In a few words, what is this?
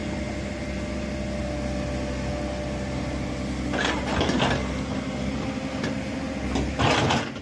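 excavator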